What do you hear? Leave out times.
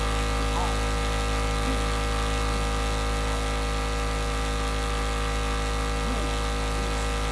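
Steady electrical mains hum with a stack of constant tones, unchanging throughout, with faint indistinct voices underneath.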